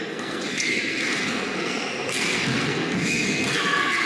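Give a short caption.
Indoor badminton hall: repeated thuds of footwork and hits.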